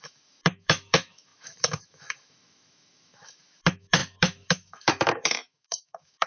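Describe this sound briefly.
Small hammer tapping a nail through the thin aluminium wall of a soda-can bottom, punching the ring of jet holes in a homemade alcohol stove. The taps come in quick bursts of three to five.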